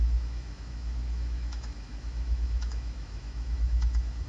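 Computer mouse button clicked three times, about a second apart, each a quick double tick of press and release, over a low steady hum.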